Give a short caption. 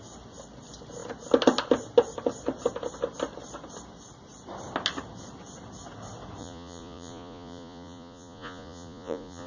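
Screwdriver turning out screws from the grey plastic top housing of an Electrolux Flex wet-and-dry vacuum, with scattered clicks and plastic knocks.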